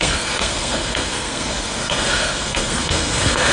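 Chalk tapping and clicking against a blackboard while writing, a series of about seven sharp, irregularly spaced ticks.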